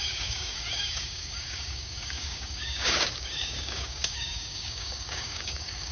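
Forest ambience: short bird chirps repeating every half second or so over a steady high insect drone and a low rumble. A brief rustling burst about three seconds in is the loudest sound.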